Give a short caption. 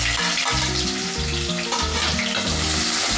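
Chopped onion sizzling in hot oil with tempered mustard seeds and cumin in an aluminium pot.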